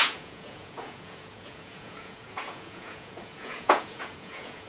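Clicks and taps from a Samsung Galaxy Tab 3 Mini tablet being handled: one sharp, loud click just after the start, then a few fainter taps spread through the rest, one near four seconds in a little louder.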